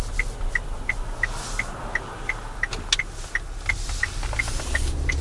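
Car turn signal clicking steadily, about three ticks a second, over the low rumble of the moving car heard from inside the cabin.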